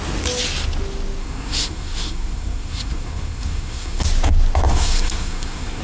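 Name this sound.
tape and scissors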